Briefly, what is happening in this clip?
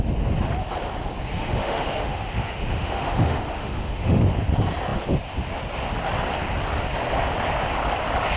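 Wind buffeting the camera microphone during a downhill ski run, over the steady hiss and scrape of skis sliding on granular snow.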